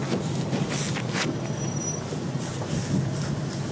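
Low engine and tyre noise inside a Toyota Prado's cabin as it crawls along a rough dirt track, with three sharp clicks or knocks in quick succession about a second in.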